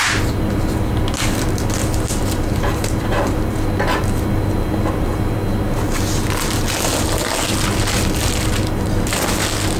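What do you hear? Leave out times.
A wooden chopping board handled on a table covered with paper towels.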